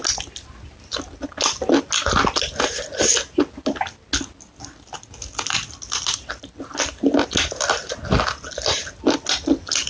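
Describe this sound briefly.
Chewing and biting on chicken on the bone, with wet smacks and crunches in short irregular clicks.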